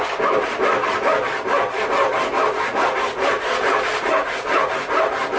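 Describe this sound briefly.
Handsaw cutting through a thick black locust slab, with a steady, rapid rhythm of rasping back-and-forth strokes.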